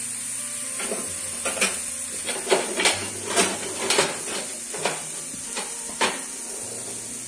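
Steady sizzle of vegetables and basa fish frying in oil in pans on a gas stove. From about a second in comes a run of sharp clicks and knocks of a utensil against a pan.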